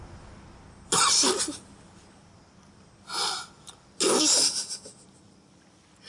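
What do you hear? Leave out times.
A man stifling laughter behind his hand.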